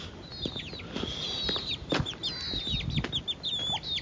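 A chick peeping over and over: quick, thin, high cheeps that drop in pitch, several a second, with a few soft footsteps on the dirt.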